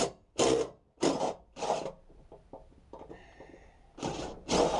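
DeWalt cordless impact driver hammering at a lawn mower's rusty blade bolt, undoing it: four short bursts in the first two seconds, then a longer run of about a second near the end.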